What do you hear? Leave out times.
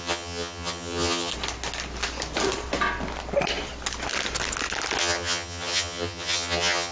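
Close-miked chewing and crunching of crispy Korean fried chicken, with bites and mouth sounds.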